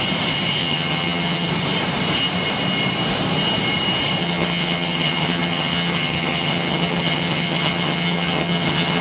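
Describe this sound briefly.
F/A-18 fighter jet's twin jet engines running.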